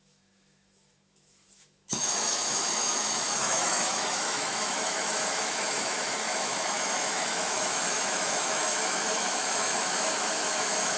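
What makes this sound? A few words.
gas torch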